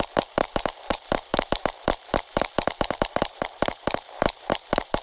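Two 9mm pistols, an HK VP9 and a Glock 17, fired side by side as fast as possible to empty 25-round magazines: a rapid, uneven string of overlapping shots, about eight a second, that stops just before the end.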